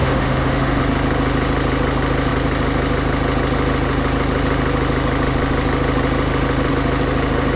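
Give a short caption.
Peugeot/Citroën 1.6 HDi diesel engine idling steadily while it runs on injector-cleaning fluid fed from a bottle plumbed into its fuel lines.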